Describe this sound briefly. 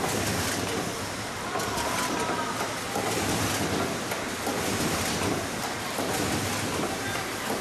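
An SZD-106 automatic three-colour UV screen printing machine running: a steady, dense mechanical noise with many small clicks and knocks, holding an even level throughout.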